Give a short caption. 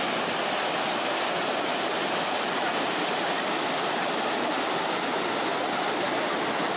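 Steady rushing of whitewater rapids on the Soča river, an even roar of fast water over rocks.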